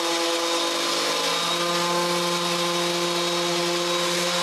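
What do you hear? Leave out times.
Random orbital sander switched on after a few brief knocks.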